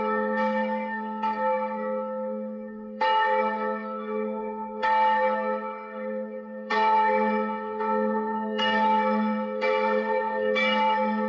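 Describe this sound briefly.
Church bell no. 3 ('Johannes d.T.'), one of three bells cast by the Otto foundry in 1951, rung alone by its electric ringing machine and heard close up inside the belfry.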